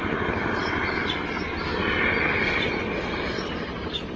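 Low-flying light helicopter passing, a steady rotor chop and engine drone that eases slightly toward the end.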